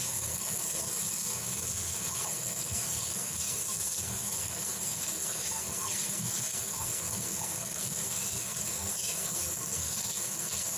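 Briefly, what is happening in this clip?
Fried rice sizzling steadily in a nonstick frying pan while a spatula stirs and scrapes through it, with scattered light scrapes and ticks from the spatula on the pan.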